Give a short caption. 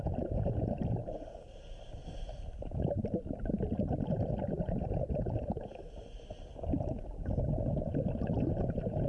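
Scuba diver breathing through a regulator underwater.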